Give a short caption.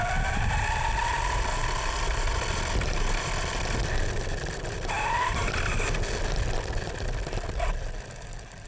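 Electric motor of a 9115 RC monster truck whining up in pitch again and again as the truck accelerates in short bursts, over a rough rumble of the tyres and chassis on uneven ground.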